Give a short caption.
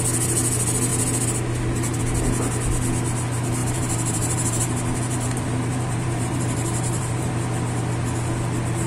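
Graphite pencil shading on drawing paper.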